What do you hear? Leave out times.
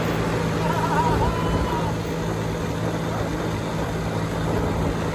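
Piston engine and propeller of a bush plane flying low past the microphone: a steady drone mixed with wind buffeting the mic.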